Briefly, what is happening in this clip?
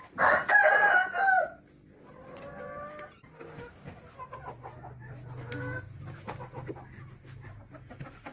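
A flock of desi chickens in a hen house.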